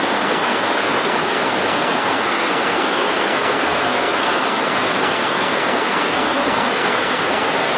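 Steady heavy rain: an even, unbroken hiss with no gunshots or clicks through it.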